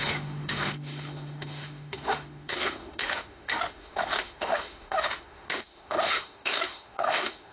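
A wooden-handled spatula scraping and stirring dry rice grains around a metal pan in quick repeated strokes, about two or three a second, as the raw rice is toasted brown for rice coffee.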